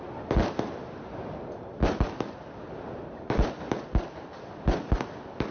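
Aerial fireworks bursting overhead: about a dozen sharp bangs, many coming in quick pairs or threes about a second apart.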